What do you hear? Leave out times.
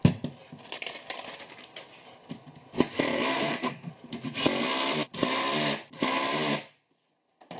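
Woodworking handling sounds: several sharp taps of an awl marking screw holes through a paper template on a plywood cabinet floor.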